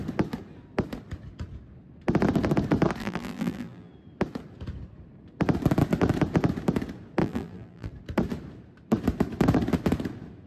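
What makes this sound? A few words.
fireworks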